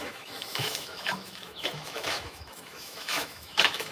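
Alaskan Malamute puppies moving about at close range: a handful of faint, short, scattered noises, the loudest near the end.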